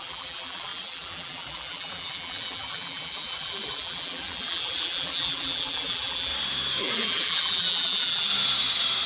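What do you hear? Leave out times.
OO gauge model train, a Class 56 locomotive hauling a rake of oil tank wagons, running along the track with a high-pitched whine of motor and wheels on rails.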